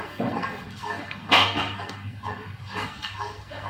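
A dog whimpering in short repeated sounds, with one louder, sharper cry about one and a half seconds in, over a low steady hum.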